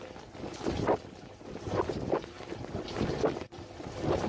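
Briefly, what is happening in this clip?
Water jets spraying and splashing inside a Miele dishwasher during the wash cycle, heard from inside the tub.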